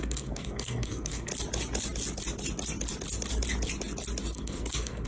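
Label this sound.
paper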